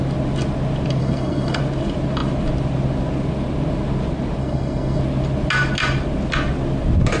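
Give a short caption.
Small metallic clicks and scrapes of a screwdriver and screw working against a metal chassis panel as a regulator IC is screwed into place, coming in short clusters.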